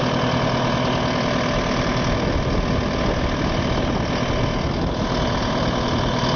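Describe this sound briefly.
Diesel engine of a 2013 Volvo MC110C skid steer loader running steadily.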